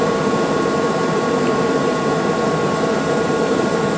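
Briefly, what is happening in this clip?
A steady motor hum runs throughout.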